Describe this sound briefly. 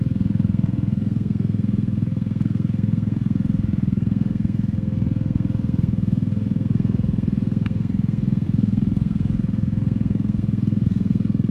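Small engine-driven water pump running at a steady, unchanging speed, a low, even drone made of rapid firing pulses, as it drains a pond.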